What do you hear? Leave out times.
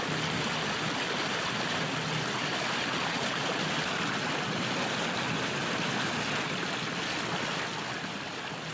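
Sea water washing.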